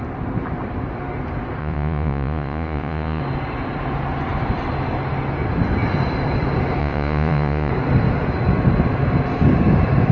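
Metra diesel locomotive's engine running as it passes, a steady low drone that grows louder.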